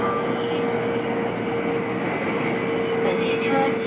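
Steady running noise inside a Taiwan High Speed Rail 700T train cabin at speed: an even rushing noise with a constant steady hum.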